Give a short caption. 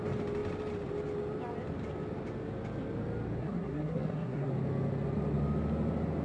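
Inside a moving New Flyer XN60 articulated natural-gas bus: steady engine and drivetrain drone with road rumble. Faint whining tones slide up and down in pitch as the bus changes speed.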